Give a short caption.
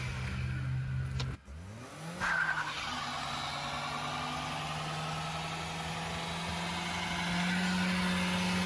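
BMW E46's M43 1.8-litre four-cylinder engine held at high revs while the rear tyres spin in a skid.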